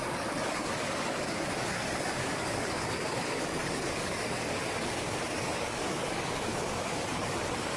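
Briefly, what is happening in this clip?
Shallow rocky stream running over stones, a steady even rush of water.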